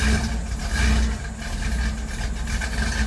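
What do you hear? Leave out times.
Chevrolet Camaro Z28's V8 engine being started.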